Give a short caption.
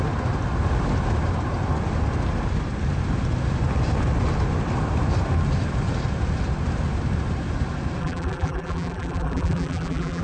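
Road and engine noise inside a moving car, a steady low drone with a faint hum.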